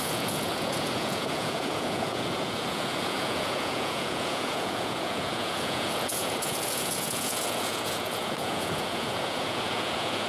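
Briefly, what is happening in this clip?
Steady wash of small waves lapping on a shingle beach, with some wind.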